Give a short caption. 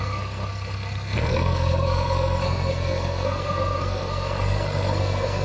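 Engine sound of a toy JCB backhoe loader: a low, steady drone that drops and comes back several times.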